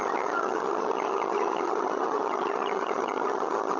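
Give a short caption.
Outdoor nest-camera sound: a steady low hum and hiss.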